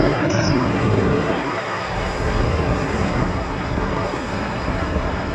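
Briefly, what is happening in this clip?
Jet airliner engine noise, a steady broad rumble.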